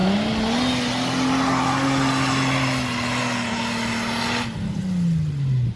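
Suzuki off-roader's engine revving up and held at high revs on a steep hill climb, with a dense hiss of spinning tyres and flung dirt. A little under four and a half seconds in, the hiss cuts off suddenly and the revs fall away.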